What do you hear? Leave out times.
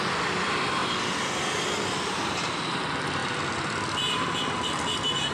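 A steady stream of touring motorcycles and trikes riding past in a procession, their engines running together in a continuous rumble.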